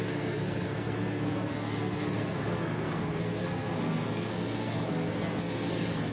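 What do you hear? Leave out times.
Class 1 offshore racing powerboats running at speed, their engines making a steady, even drone.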